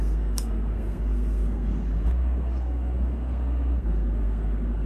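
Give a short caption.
A low, steady rumble with scattered light clicks and taps from tempered-glass screen protectors being handled and pressed onto a GoPro Hero 10's screens and lens cover.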